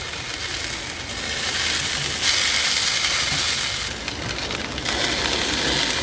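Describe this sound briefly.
Chicken drumsticks sizzling on the grate of a Big Green Egg ceramic kamado grill.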